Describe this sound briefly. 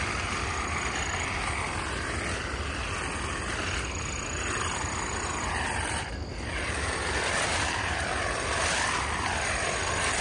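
Power trimmer running as it cuts through vines and brush on an overgrown path.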